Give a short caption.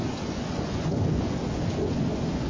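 Steady rain falling.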